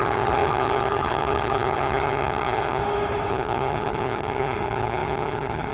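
ER2 electric multiple unit pulling away along the track: a steady hum with several held tones over the rumble of wheels on rails, fading slowly as the train recedes.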